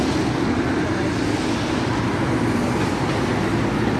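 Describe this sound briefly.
Steady road traffic passing at a busy junction: a double-decker bus, a lorry and cars, engine and tyre noise.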